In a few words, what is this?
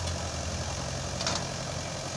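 tractor engine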